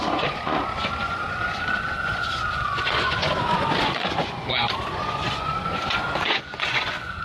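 A distant emergency-vehicle siren wailing slowly up and down, with several sharp clacks of skateboards on the concrete steps.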